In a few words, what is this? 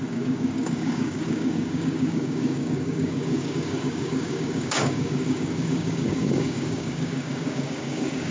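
truck engine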